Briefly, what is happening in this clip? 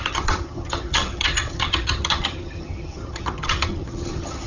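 Typing on a computer keyboard.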